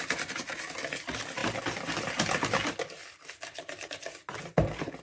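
Wire whisk beating chocolate muffin batter in a bowl: fast, rhythmic clicking and scraping of the wires against the bowl that stops about three seconds in. A few scattered light clicks follow, then one louder knock near the end.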